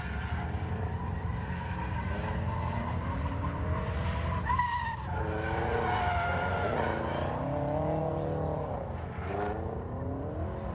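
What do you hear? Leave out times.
Drift cars sliding sideways: engines revving up and down over continuous tire squeal.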